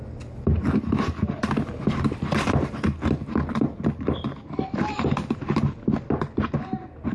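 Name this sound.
knocking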